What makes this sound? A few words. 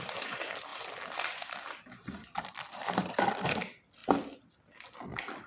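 paper wrapper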